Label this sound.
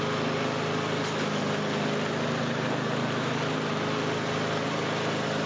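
lawn mower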